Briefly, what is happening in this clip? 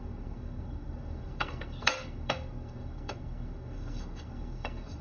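Scattered sharp metallic clinks and taps of tools and bolts against the steel sump guard and its brackets as it is fitted under the motorcycle's engine.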